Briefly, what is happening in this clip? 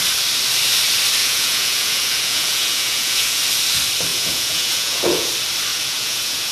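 Freshly added chopped bacon sizzling in a hot skillet.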